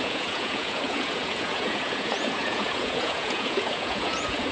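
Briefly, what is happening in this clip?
River water flowing steadily, a constant even rush with no pauses.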